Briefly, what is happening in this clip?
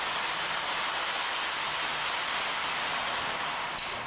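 Lionel prewar 1668 O-gauge streamlined steam locomotive and its freight train running on FasTrack: a steady whir of the motor and rumble of wheels on the track.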